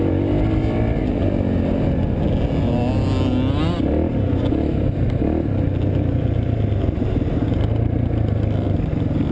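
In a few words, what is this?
dirt bike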